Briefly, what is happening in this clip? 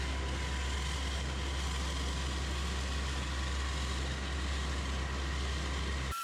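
Large vertical bandsaw cutting through sheet-metal plate: a loud, steady rasp of the blade over a low hum.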